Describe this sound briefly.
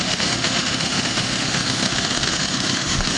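2000 Mercury 15 hp two-cylinder two-stroke tiller outboard running steadily on a test tank, its propeller churning and splashing the water in the barrel.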